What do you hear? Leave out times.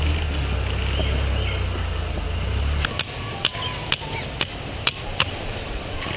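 Kitchen knife working a green bamboo stick: scattered sharp clicks and scrapes.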